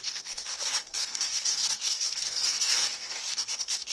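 Latex twisting balloons squeaking and rubbing against each other as hands twist and shape them, a dense run of short squeaks and scratches.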